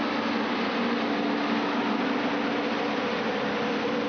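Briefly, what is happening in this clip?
New Holland CR8.90 combine harvester driving past close by, its engine and machinery running with a steady loud drone and hum.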